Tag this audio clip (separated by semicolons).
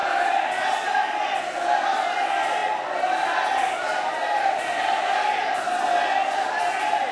angry; riot; crowd; noisy; Prison; loud; people; rowdy